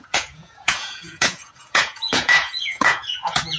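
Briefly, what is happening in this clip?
A heavy knife chopping and cutting raw meat on a wooden stump chopping block.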